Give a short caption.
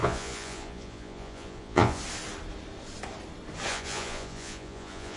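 Hands kneading a soft, sticky pide bread dough: quiet rubbing and pressing, with three dull thumps as the dough is pushed down and folded.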